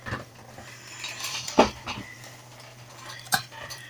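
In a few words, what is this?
draw lots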